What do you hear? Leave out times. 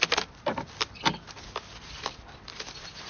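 Plastic shrink wrap and cardboard packing being cut, torn off and crinkled from flat-pack wooden crate panels, in scattered bursts of rustling with light knocks as the panels are handled.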